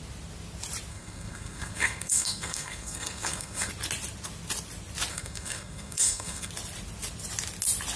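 Glittery slime being squeezed, folded and stretched in the hands: soft sticky crackles and clicks, with three sharper snaps about two, six and nearly eight seconds in.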